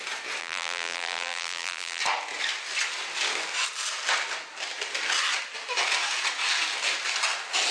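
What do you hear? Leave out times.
Latex modelling balloon squeaking and rubbing under the hands as it is twisted into bubbles and ear twists.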